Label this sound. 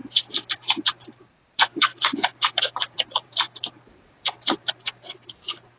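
ink blending tool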